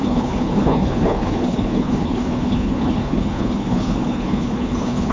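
Stockholm metro (tunnelbana) train running, heard inside the passenger car: a steady rumble from the wheels and running gear with a constant low hum.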